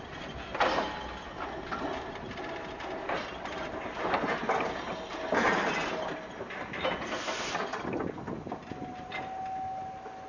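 Railroad turntable turning Denver & Rio Grande Western K-37 steam locomotive No. 493 and its tender: irregular clanks, knocks and rumbling from the turntable and rails, with a brief steady tone near the end.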